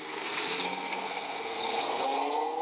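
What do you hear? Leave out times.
The 3.5-litre V6 exhaust of a 2002 Chrysler 300M Special taking off hard.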